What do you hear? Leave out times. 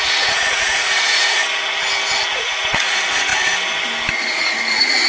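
Band saw running with a steady whine while its blade cuts into a small stick of wood.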